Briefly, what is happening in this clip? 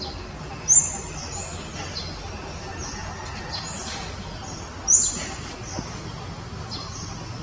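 Birds chirping: a steady run of short, high chirps.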